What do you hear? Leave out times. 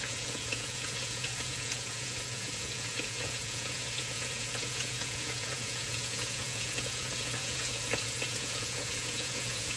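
Stir-fry of meat, egg and carrots frying in a nonstick wok, a steady sizzle with scattered light ticks.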